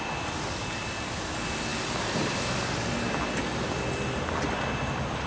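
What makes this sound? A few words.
traffic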